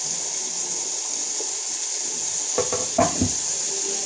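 Onions and tomatoes sizzling in hot oil in an aluminium pot, a steady hiss. About three seconds in, a short clatter of metal ends in one sharp, ringing clink.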